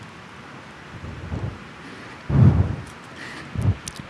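A few low, muffled thumps on a microphone over a steady faint hiss: one about one and a half seconds in, the loudest about two and a half seconds in, and a smaller one near the end.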